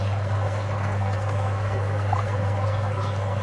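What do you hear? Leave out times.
Shallow stream trickling and splashing over stones, with a steady low hum underneath.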